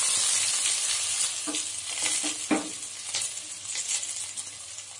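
Sliced red onions sizzling in hot oil in a pan, loudest at the start and dying down, with a few short scrapes and taps of stirring.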